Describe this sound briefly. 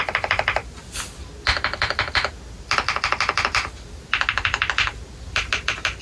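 Typing on a Bakeneko60 custom mechanical keyboard with lubed, filmed Zaku switches, an FR4 plate and GMK keycaps. The keystrokes come in quick runs of rapid clicks, with short pauses between them.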